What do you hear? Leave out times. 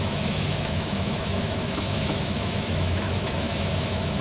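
Onions, tomatoes and fish frying in an oiled pan with a steady hiss, and a spatula scraping and tapping the pan now and then, over a steady low hum.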